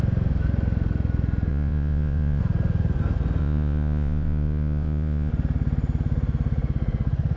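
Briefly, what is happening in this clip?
Royal Enfield Classic 350 Reborn's 349 cc single-cylinder engine running, its exhaust note changing with the throttle through the first part.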